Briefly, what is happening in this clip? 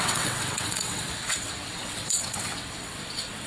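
A handful of short, sharp metal clicks from the rotary hook assembly of an old Singer sewing machine being handled by hand.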